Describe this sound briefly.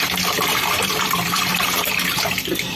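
Water running and splashing, as when water is poured or something is washed in a basin or pot.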